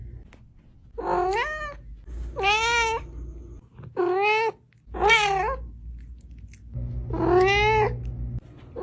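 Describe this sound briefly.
Cats meowing.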